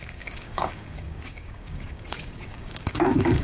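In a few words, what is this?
food handling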